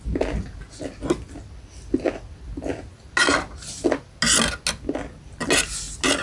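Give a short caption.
Chewing.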